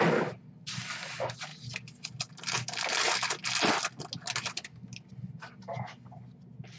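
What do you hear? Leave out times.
Plastic shrink-wrap crinkling and tearing as a sealed box of 2019 Playoff NFL trading cards is unwrapped and its cardboard lid opened, with irregular crackles and rips throughout. A faint steady low hum runs underneath.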